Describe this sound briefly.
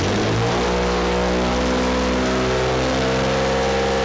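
Citroën SM's 2670 cc Maserati V6 running on an engine test bench.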